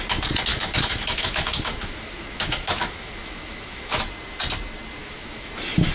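Typing on a computer keyboard: a quick run of keystrokes for about two seconds, then a few scattered key presses. A dull thump, the loudest sound, comes near the end.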